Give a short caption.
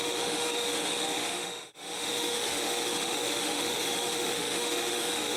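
British Rail Class 92 electric locomotive's equipment running: a loud, even whirr with a steady humming tone, like cooling fans.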